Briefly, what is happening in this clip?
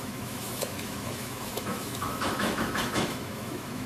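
Steady sizzling hiss, typical of food frying in a pan, with a few light clicks and taps from small toys and play dough being handled on a table.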